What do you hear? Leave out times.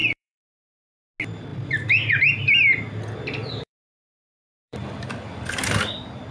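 Pelanduk semak (Horsfield's babbler) calling in short phrases of quick, high chirps, heard in several separate clips broken by sudden gaps of silence. A faint steady high tone sits behind the early clips. The last clip holds a few sharp knocks instead of chirps.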